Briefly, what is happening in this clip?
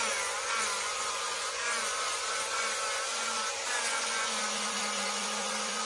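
Small electric angle grinder with a sanding disc, sanding the rough outer shell of a buffalo horn. Its motor whine keeps dipping and rising in pitch as the disc is pressed on and eased off the horn.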